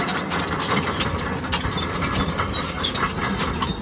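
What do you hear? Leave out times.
Caterpillar 320 crawler excavator working: its diesel engine running under load with clanks and crunches as it tears into brush.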